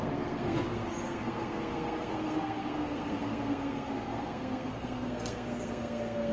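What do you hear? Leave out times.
Electric train's traction motors whining in a slowly falling pitch as the train brakes into an underground station, over steady running noise heard from inside the carriage.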